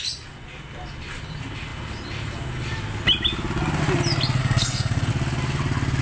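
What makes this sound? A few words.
songbird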